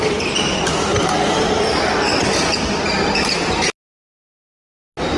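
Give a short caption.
Badminton rally in a large hall: sharp racket strikes on the shuttlecock and shoes squeaking on the court floor, over the steady background of other games and voices.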